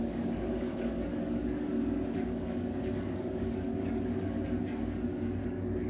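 Engine of a workboat underway, a steady drone with a low rumble and a few held tones.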